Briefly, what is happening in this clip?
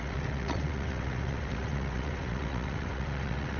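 Heavy tow truck's diesel engine running steadily during a winch recovery.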